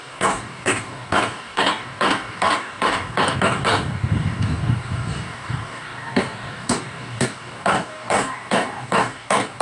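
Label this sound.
knife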